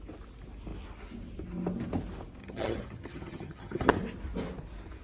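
Rustling and handling of a jacket and a tote bag, with scattered light knocks; one sharp knock about three and a half seconds in is the loudest.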